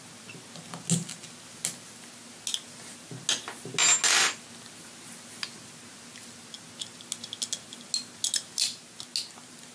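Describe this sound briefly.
Small metal and plastic parts of a Conair curling iron clicking and clinking as it is worked on by hand.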